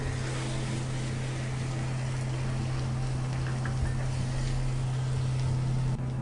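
An egg frying in hot mustard oil in a nonstick wok: a steady sizzle. A steady low hum runs underneath.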